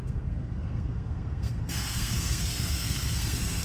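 Diesel-electric freight locomotive engine running with a low, steady rumble. About two seconds in, a loud hiss of escaping compressed air starts suddenly and cuts off about two seconds later.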